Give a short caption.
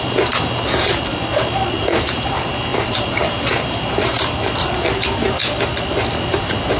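Close-up eating sounds: chewing with wet mouth clicks and smacks as spicy braised loach is eaten.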